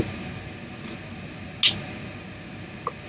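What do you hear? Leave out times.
A few faint, scattered clicks and light knocks.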